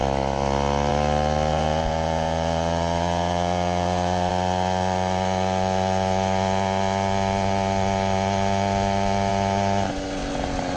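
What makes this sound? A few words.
moped engine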